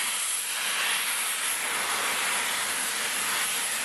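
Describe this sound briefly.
Steam locomotive hauling passenger coaches past at close range: a steady hiss of steam that starts abruptly, mixed with the running noise of the train rolling by.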